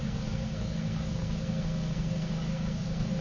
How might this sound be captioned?
Sound effects > Vehicles
20250612-00h25 Albi Mosquito spray van - H2n XY letterbox
Subject : A truck spraying pyrethroid in the street due to someone having had the dengue fever in the area by an asian tiger mosquito. Recorded from the inside of a letterbox. Date YMD : 2025 June night if 11-12 starting 00:25 (truck passes in front near 00:57) Location : Albi 81000 Tarn Occitanie France. Hardware : Zoom H2n XY mode. Weather : Clear sky, no wind. Processing : Trimmed and normalised in Audacity. Notes : There’s a parallel recording using a Zoom starting/finishing exact same time.
2025, Altopictus, field-recording, night, pyrethroid, spray, spraying, street, Tarn, truck, XY, Zoom-brand